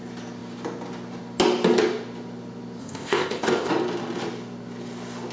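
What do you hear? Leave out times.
A few sharp knocks and a short clatter of household objects being handled, over a steady low hum.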